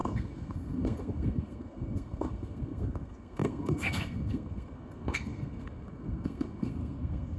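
Tennis rally on a hard court: a tennis ball being struck by racquets and bouncing off the court, about one sharp pop every second. The loudest is a close pair of hits a little before the middle.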